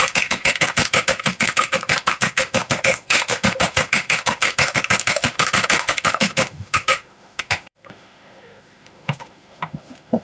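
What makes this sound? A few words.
egg beating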